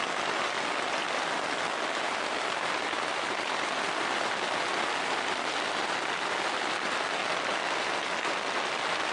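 Heavy hail coming down hard on a lawn, trees and fencing: a steady, dense hiss of countless small impacts with faint scattered ticks.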